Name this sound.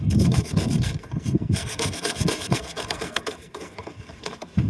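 plastic pipe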